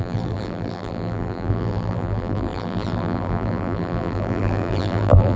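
Steady outdoor background hum with faint, brief, high bird chirps now and then. A single sharp knock near the end is the loudest sound.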